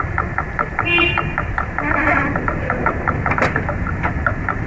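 Epson M2140 printer's mechanism ticking faintly and evenly, about six ticks a second, with one sharper click about three and a half seconds in.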